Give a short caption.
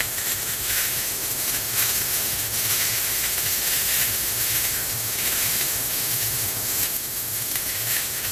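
Zucchini slices searing in a very hot cast-iron skillet with olive oil: a steady sizzle with crackles and spatters.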